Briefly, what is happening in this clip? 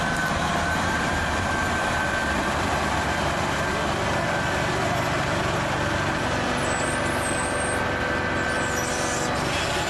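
Tractor-mounted rotary snow blower running steadily, its engine and spinning impeller throwing snow, with a thin steady whine over the machine noise.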